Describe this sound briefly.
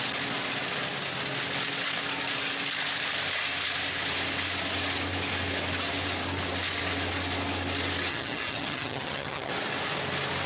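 Steady noise of factory machinery on a fish-canning line.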